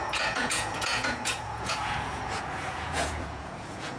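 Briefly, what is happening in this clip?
Rapid, irregular metallic clicking and clinking from a hydraulic shop press as its bottle jack is worked to bend the welded intake manifold pipes into shape.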